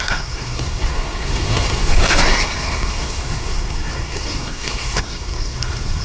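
A brief, loud whoosh about two seconds in, over a low steady background hum with a few faint clicks.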